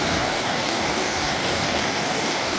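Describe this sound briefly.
Water of a rushing spring flowing steadily.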